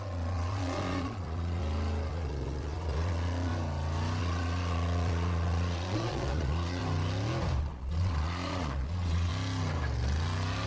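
A Formula Offroad hillclimb buggy's engine running at high revs, loud and steady at first. It then swings rapidly up and down in pitch as the spinning wheels grab and lose traction on the loose sand slope. Near the end the engine note breaks off with a sharp crack.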